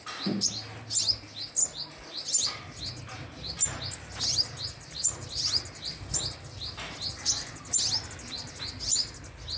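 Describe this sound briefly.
Sunbird calling.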